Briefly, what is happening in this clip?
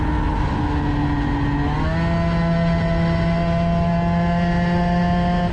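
Polini-kitted two-stroke moped engine with a BOOST cylinder head, pulling at high revs.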